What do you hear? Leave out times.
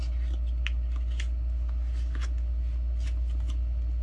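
A sheet of paper being folded and creased by hand: soft rustles and light crinkles as fingers slide along and press down the folds, with a sharper crackle now and then, over a steady low hum.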